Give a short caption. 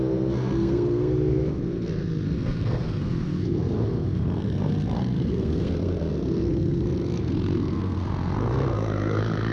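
Pit bike's single-cylinder four-stroke engine racing, heard from on board.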